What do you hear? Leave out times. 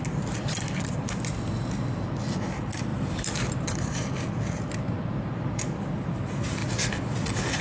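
Small plastic model kit parts clicking, tapping and scraping as they are handled and set down on a cutting mat, in scattered irregular bursts over a steady low hum.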